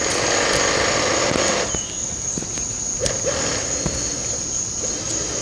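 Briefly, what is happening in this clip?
Evening insects calling: a continuous high-pitched, finely pulsing trill.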